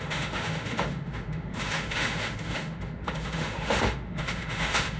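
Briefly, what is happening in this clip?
Paper rustling and cardboard being handled as sneakers are packed back into a cardboard shoebox.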